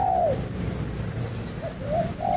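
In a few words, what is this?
dove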